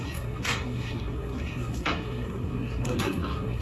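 Eating sounds: a few scattered soft, wet clicks and squishes of food being pulled apart by hand and chewed, over a low steady hum.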